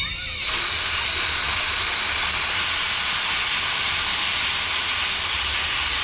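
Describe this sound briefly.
Mine-train roller coaster running along its track, heard from inside the car.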